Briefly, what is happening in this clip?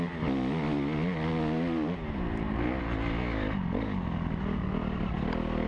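Honda CRF250R's single-cylinder four-stroke engine running close to the microphone, its pitch repeatedly rising and falling as the throttle is worked while the dirt bike is ridden along a trail.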